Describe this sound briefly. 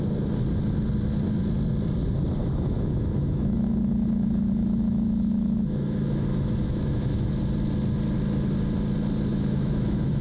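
Ducati Panigale V4's V4 engine running at an even cruising pace, heard from the bike.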